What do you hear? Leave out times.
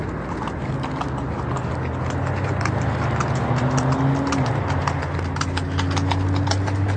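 Horse walking on dirt ground, its hooves clip-clopping in a steady run of strikes.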